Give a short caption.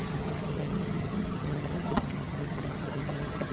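Motor vehicle engine running steadily amid street traffic.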